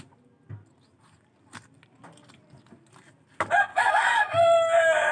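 Knife scraping along a small fish in short strokes about every half second. About three and a half seconds in, a loud pitched animal call lasting about two seconds drowns it out.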